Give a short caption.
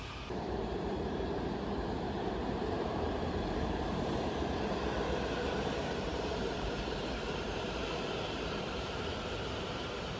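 Washington Metro 7000-series train moving through the underground station: a steady loud rumble of the cars on the rails.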